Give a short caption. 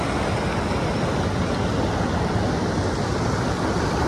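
River water rushing steadily, a loud, even noise of flowing water.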